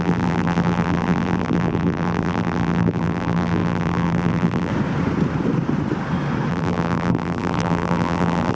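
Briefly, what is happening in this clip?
Wind buffeting the microphone outdoors over a steady low rumble.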